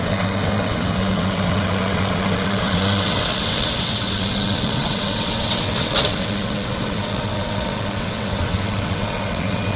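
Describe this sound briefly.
Diesel engines of a hydraulic excavator and coal dump trucks running steadily as the excavator digs and loads.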